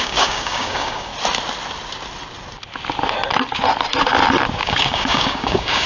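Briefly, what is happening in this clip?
Footsteps crunching and crackling over loose rubble and undergrowth.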